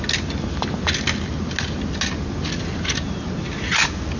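Agawa Canyon BOREAL21 folding bow saw being folded down: a run of scattered light clicks and rattles from its parts, with one louder click about four seconds in.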